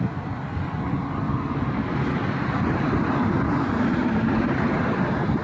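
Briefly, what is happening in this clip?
Gasoline flowing from a pump nozzle into a Triumph motorcycle's fuel tank.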